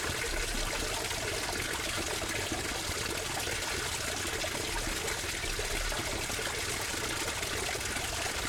Soundscapes > Nature
Water stream fast flow
small stream flowing fast in a forest